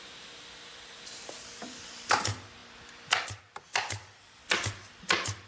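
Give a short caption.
Pneumatic staple gun firing repeatedly, shooting staples through fibre lining into the inside of a plywood subwoofer cabinet.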